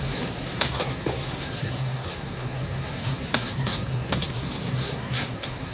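Metal ladle clinking and scraping against a wok while a sauce simmers and sizzles, with a steady kitchen hum underneath; the sauce is being thickened with starch slurry. Several sharp clinks come at uneven intervals, most of them in the second half.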